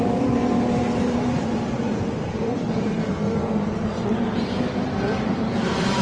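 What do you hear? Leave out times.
Cars lapping a racing circuit at speed: one engine note sinks and fades as a car goes away.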